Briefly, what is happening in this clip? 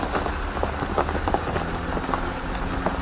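Vehicle engine running at low speed in a steady low hum while the tyres crawl over a rough rocky trail, with scattered clicks and crunches of gravel and stones under them.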